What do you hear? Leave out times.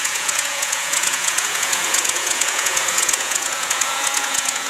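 KATO E259 series model train running along the track.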